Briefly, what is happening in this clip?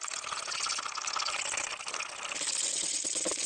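Scraping and rasping strokes of metal on the steel hatchet head.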